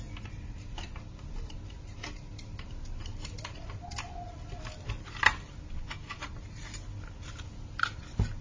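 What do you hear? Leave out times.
Scattered clicks and knocks of a plastic power-adapter case and circuit board being handled and fitted together.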